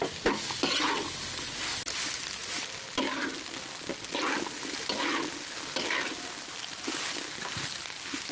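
Metal spatula stir-frying cooked rice in a hot wok: a steady sizzle with frequent irregular scrapes and clacks of the spatula against the pan.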